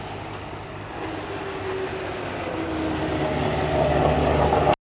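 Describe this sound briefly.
Hill-climb race cars powering through a hairpin one after another, engines revving and rising in pitch as they accelerate past.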